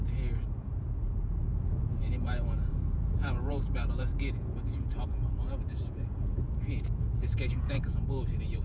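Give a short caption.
Car cabin while driving: a steady low engine and road rumble.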